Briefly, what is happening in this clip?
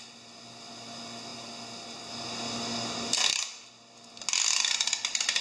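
Rustling and crinkling of a plastic bag liner being pressed and handled over a styrofoam shipping box, against a steady equipment hum.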